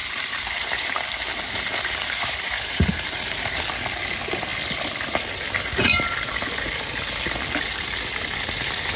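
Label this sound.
frying pan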